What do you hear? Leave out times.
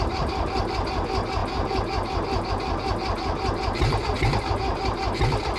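The three-cylinder Kubota diesel engine of a 1982 Kubota L245DT tractor running just after a cold start, with an even, rapid beat of firing pulses.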